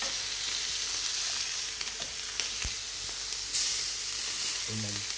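Chicken pieces sizzling on a stovetop grill pan, a steady hiss with scattered small clicks and pops. About four seconds in the sizzle briefly gets louder as a piece is lifted and turned with a metal slotted spatula.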